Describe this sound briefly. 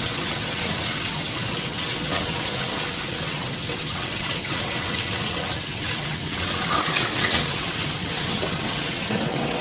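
Kitchen tap running steadily into the sink.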